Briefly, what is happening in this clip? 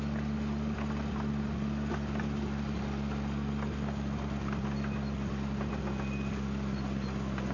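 Engine of a miniature diesel-outline locomotive running at a steady speed as it hauls the train, a constant low drone. Faint irregular clicks sound over it throughout.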